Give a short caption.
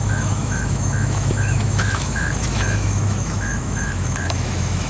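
Insects calling.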